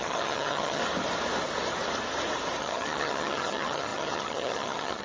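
Fast-flowing muddy floodwater rushing across a street, a loud steady noise without breaks.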